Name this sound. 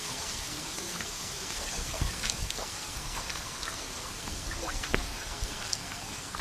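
water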